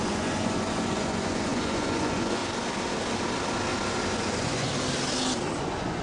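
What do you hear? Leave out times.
A car engine at full throttle, heard from inside the car.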